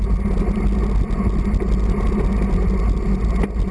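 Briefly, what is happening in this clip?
Wind rushing over the microphone of a handlebar-mounted camera on a road bike at racing speed: a loud, steady, deep rumble.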